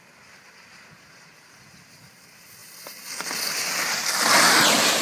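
Sit-ski and the standing skier's skis scraping and hissing over packed snow, faint at first, then swelling to a loud hiss as they sweep past close by about three and a half to four and a half seconds in.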